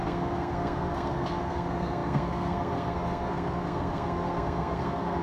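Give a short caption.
Steady hum of a stationary train's onboard equipment while it stands at a station, with a few faint clicks.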